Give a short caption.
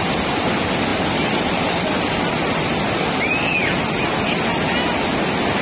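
Waterfall cascading down rock steps into a pool: a steady rush of falling water.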